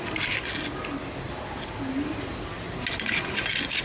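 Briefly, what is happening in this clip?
A small bell jingling in short bursts of light metallic clinks, four clusters in all, as a kitten paws at a toy ball.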